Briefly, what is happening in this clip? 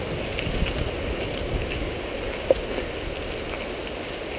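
Mountain bike rolling along a dry dirt single-track trail: steady tyre noise on dirt and loose stones, with a few sharp clicks and knocks from the bike and wind buffeting the microphone.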